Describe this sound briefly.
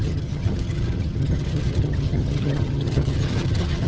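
Heard from inside a car driving in heavy rain: a steady low rumble of engine and wet road, with rain pattering on the body and windscreen.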